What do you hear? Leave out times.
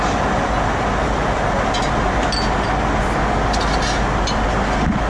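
Steady cabin noise of a Boeing 767-300ER in flight. Over it come light clinks of china bowls and a metal ladle as soup is served from a meal trolley.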